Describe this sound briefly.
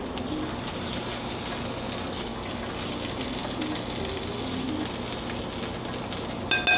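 Steady faint sizzling hiss of food frying, with a spoon scooping cooked Mexican rice out of a stainless steel braiser.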